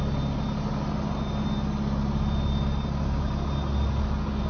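Semi truck's diesel engine running steadily, heard from the open cab window.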